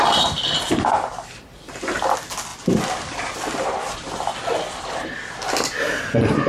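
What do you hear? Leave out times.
Kittens scrambling and playing on a cloth pet hammock with a wooden frame.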